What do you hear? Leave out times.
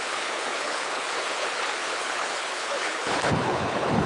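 Steady ocean surf mixed with wind on the microphone.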